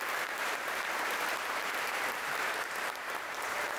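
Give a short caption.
Congregation applauding.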